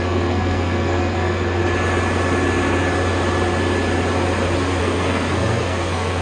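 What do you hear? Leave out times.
Steady machine hum and fan-like whir of the equipment in a CT scanner room, a strong low hum with a few faint steady tones above it.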